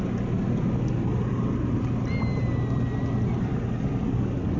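Steady low hum of a large car ferry's engines carrying across the harbour water. A thin, slightly falling whistle sounds for about a second, a little past two seconds in.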